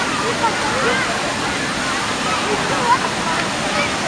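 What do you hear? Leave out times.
Water pouring steadily over a low concrete weir, an artificial waterfall, with the voices of many people calling and shouting over it.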